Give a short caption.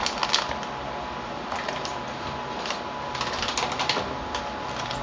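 Crinkling of a motherboard's plastic anti-static bag and rustling of its cardboard box as they are handled.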